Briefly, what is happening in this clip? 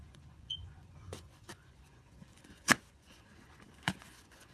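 A taped cardboard mailing box being opened by hand.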